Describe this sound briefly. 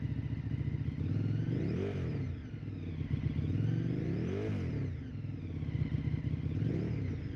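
Ducati Streetfighter 848's L-twin engine breathing through an Arrow aftermarket exhaust, idling steadily while the bike stands still.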